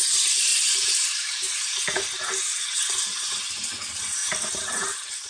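Sliced onions sizzling in freshly added hot oil in a pot: a steady frying hiss that slowly dies down, with a couple of faint clicks.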